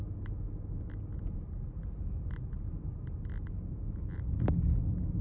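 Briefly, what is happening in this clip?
Inside a moving car's cabin: the steady low rumble of tyres and engine on a rough paved road.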